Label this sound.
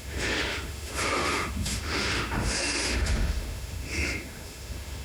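breathing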